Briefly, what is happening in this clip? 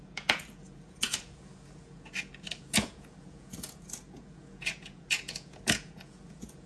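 Irregular plastic clicks and clacks as initiative-tracker rings are picked from a pile and snapped onto a dice tower's handle, about a dozen in all.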